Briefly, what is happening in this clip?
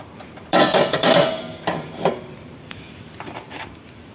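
Metal lawn-mower deck parts being handled and fitted by hand.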